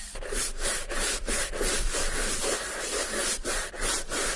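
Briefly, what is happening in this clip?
PLABO horsehair shoe brush swept briskly back and forth over a sneaker's upper to dust it off.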